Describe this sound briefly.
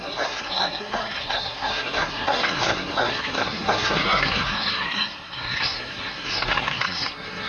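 Seabird colony of southern rockhopper penguins and black-browed albatrosses calling, many short overlapping calls.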